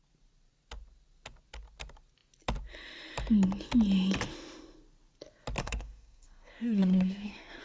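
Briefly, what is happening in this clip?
Typing on a beige computer keyboard, keystrokes clicking in short irregular runs.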